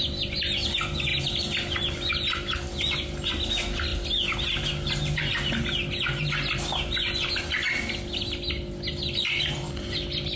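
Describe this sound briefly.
Young white Shamo chicks peeping constantly in short, rapid downward chirps as they crowd in to eat, with a few sharp taps among the peeps and a faint steady hum underneath.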